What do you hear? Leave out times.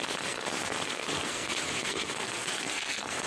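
Steady heavy rain falling on an umbrella and the wet road, a dense, even hiss of drops full of fine ticks.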